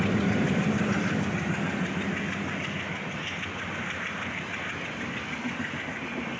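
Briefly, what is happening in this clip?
Twin WDM-3D diesel locomotives approaching, their engine rumble slowly growing louder.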